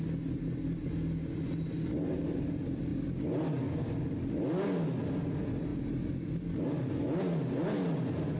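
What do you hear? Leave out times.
A 2008 Suzuki B-King's 1,340 cc inline-four engine idles steadily through an SC Project aftermarket exhaust, loud.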